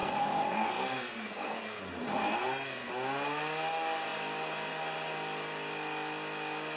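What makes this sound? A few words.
string trimmer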